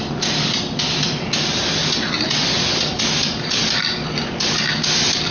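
Aerosol can of VHT roll bar and chassis paint hissing in a series of sharp-edged short bursts, some about a second long, as a light first coat of black is sprayed onto a motorcycle frame.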